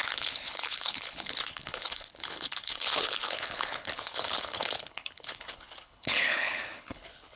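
Foil Pokémon booster-pack wrapper crinkling and tearing as it is pulled open and handled, in irregular crackles.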